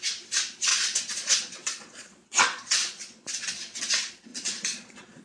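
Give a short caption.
A corgi sniffing hard with its nose pushed into the gap under a refrigerator.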